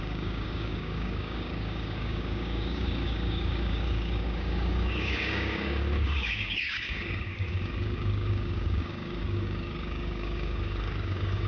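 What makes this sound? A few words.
go-kart engine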